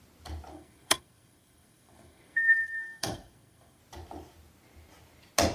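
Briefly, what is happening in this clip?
Plastic knife clamp being handled and slid into the holder of a Work Sharp Precision Adjust sharpener.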